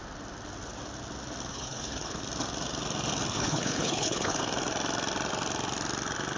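Small engine of a radio-controlled Piper Cub-style model aeroplane running at low throttle as the model lands and taxis. It grows steadily louder over the first few seconds as the model comes closer, then holds.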